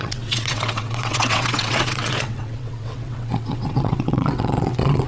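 Paper rustling for the first couple of seconds, then a bulldog eating at a metal food bowl, loudest about four to five seconds in, over a steady low hum.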